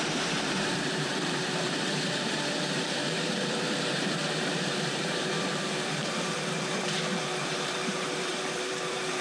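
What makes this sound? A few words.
river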